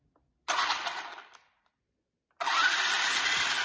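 Traxxas Rustler RC truck's newly fitted brushless motor spinning the drivetrain and wheels with no load, in two throttle bursts: a short one about a second in that winds back down, then a longer, steady one from about two and a half seconds in.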